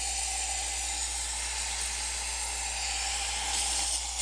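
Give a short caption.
Can of air duster spraying its liquid propellant through the straw into a glass of water.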